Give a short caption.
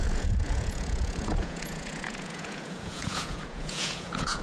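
Mountain bike rolling down a gravel track: steady crunch and rush of tyre noise that gradually quietens as the bike slows.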